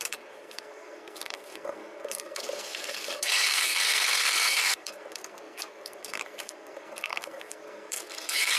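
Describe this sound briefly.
Kraft Line electric hand mixer whining as it beats pancake batter in a plastic bowl. It runs in bursts, switched off and on several times, with short clicks and knocks in the pauses.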